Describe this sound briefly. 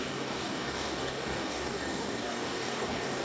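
Steady drone of a P-3 Orion's four Allison T56 turboprop engines heard inside the cockpit, with a thin steady whine over a constant rushing hiss.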